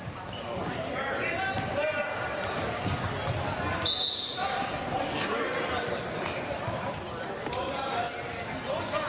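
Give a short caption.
Handball game on a hardwood gym floor: the ball bouncing, shoes squeaking in short high chirps, and players calling out, all echoing in a large gymnasium.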